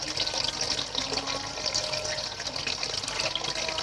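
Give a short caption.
Two thin jets of water pouring steadily into a fish pond, splashing continuously on the surface.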